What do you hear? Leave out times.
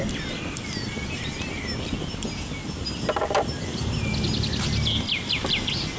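Birds chirping outdoors.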